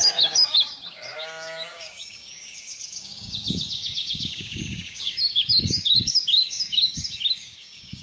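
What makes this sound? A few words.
sheep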